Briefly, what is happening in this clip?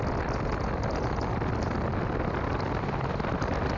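A 2006 Mini Cooper S on the move: steady engine and road noise with a low rumble and scattered faint ticks.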